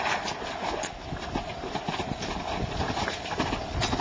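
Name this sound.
horse hooves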